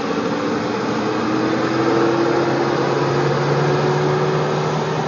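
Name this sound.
ambulance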